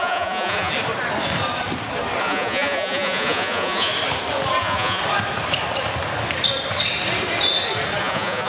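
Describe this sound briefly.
Team handball game play on a hardwood gym floor: a ball bouncing, sneakers squeaking in short high chirps, and indistinct shouting from the players, all echoing in a large hall.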